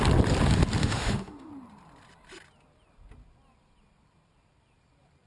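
Rushing wind and motor noise on the FPV Raptor model plane's onboard camera. It cuts off about a second in with a short falling whine as the motor winds down, leaving quiet with a few faint high chirps.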